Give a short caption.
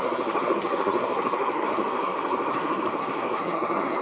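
Sound decoder in a model Class 41 Warship diesel locomotive playing a diesel engine running steadily through the model's small onboard speaker, with faint light clicks from the wagons' wheels on the track.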